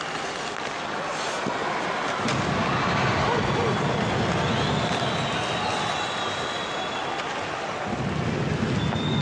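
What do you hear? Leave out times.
Ice hockey arena sound during play: crowd noise swelling and fading in waves, with sharp clicks of sticks and puck on the ice and boards.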